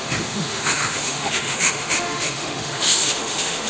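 American bully panting hard, worn out from play: quick open-mouthed breaths coming in uneven strokes.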